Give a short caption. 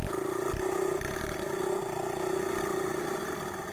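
Quad (ATV) engine running steadily, heard from a helmet-mounted camera.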